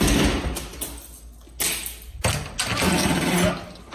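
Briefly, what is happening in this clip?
A room door being opened and shut.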